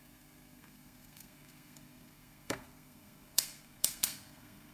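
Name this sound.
tapping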